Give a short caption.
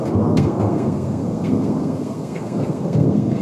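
Thunder rumbling in long rolls over falling rain.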